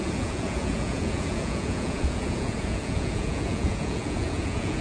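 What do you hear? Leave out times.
Steady rushing of river water pouring over a low concrete dam and spillway, an even roar with no let-up.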